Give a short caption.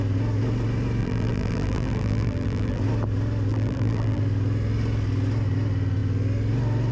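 Yamaha Ténéré 700's parallel-twin engine running as the bike rides along.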